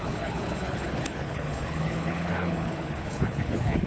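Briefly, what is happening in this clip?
Street traffic: vehicle engines running with a steady low hum that rises and falls, under faint background voices.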